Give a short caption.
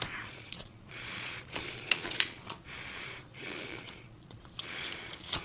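Hands handling the layers of a laptop LCD panel's backlight unit: thin plastic film sheets rustling and crinkling, with irregular light clicks and taps as they are picked at and lifted.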